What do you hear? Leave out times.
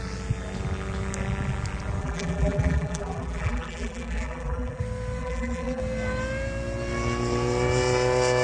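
Radio-controlled model aircraft making two fast passes. The whine of its motor and propeller grows louder.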